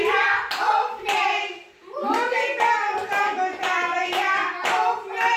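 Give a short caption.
Hand clapping in a steady beat, with voices singing along.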